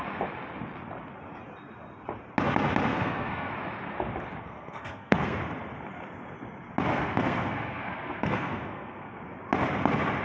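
Aerial firework shells bursting overhead: four loud bangs a couple of seconds apart, each fading out over a second or two, with smaller pops and crackles in between.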